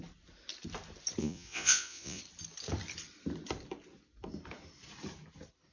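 Footsteps on a laminate floor in a small room, soft irregular thuds about twice a second, mixed with rustling as the phone is carried.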